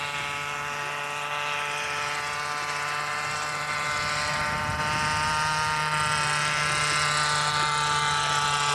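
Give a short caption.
Radio-controlled scale UH-1 Huey model helicopter in flight.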